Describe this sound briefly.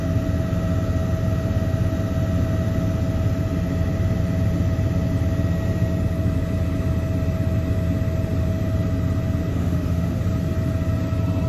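Helicopter running, heard from inside the cabin: a steady low rotor and engine drone with a constant high turbine whine.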